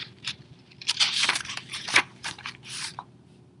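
Book pages being flipped back by hand: a quick series of papery rustles and swishes over the first three seconds, then it goes quiet.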